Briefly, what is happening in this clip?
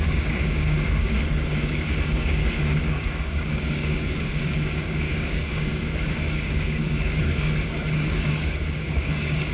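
Motorboat under way at trolling speed: a steady engine drone beneath the rush of the churning wake and wind on the microphone.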